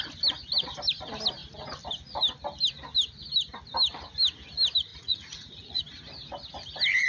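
Domestic chicken chicks peeping: a steady run of high, falling peeps, about three a second, with faint clicks of shell and straw. A louder, lower call breaks in about six and a half seconds in.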